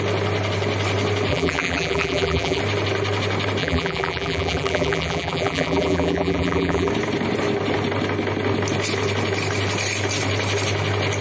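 Meat grinder running with a steady motor hum as it grinds crunchy ring chips and pushes the crumbs out through the plate.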